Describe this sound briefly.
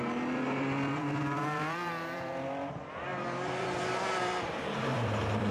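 BMW E46 coupe race car's engine revving hard, its pitch climbing and dropping over and over as it accelerates, lifts and powers through corners, with tyres skidding on loose gravel.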